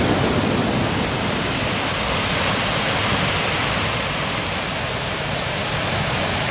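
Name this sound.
waterfall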